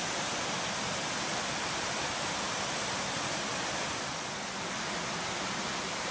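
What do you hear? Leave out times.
Waterfalls rushing, a steady, dense hiss of falling water whose tone shifts several times as the recording cuts from one falls to another.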